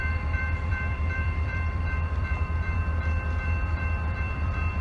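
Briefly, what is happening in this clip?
Grade-crossing warning bell ringing steadily over the low rumble of approaching CSX diesel locomotives, an EMD SD40-3 leading an EMD GP38-2.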